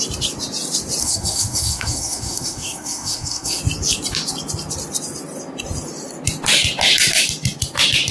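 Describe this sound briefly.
Wooden massage paddle rubbed over oiled skin.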